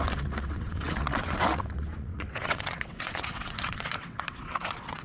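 Crinkling and rustling of something being handled, with scattered irregular clicks and taps. A low steady hum underneath stops about two and a half seconds in.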